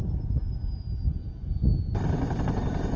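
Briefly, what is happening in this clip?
Tandem-rotor CH-47 Chinook helicopter running on the ground as it breaks up.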